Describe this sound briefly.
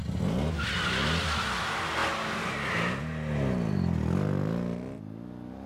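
Sports car engine revving as the car accelerates away, its pitch rising and falling through the revs.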